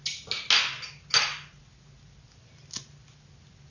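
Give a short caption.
Caps being pulled off pencil-shaped lip balm sticks.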